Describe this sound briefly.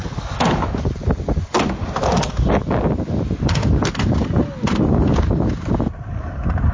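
Skateboard wheels rolling over concrete and ramp surfaces with a steady rumble, broken by several sharp clacks and knocks of the board hitting the ground and ramps.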